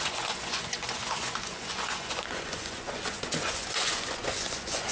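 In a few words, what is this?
paper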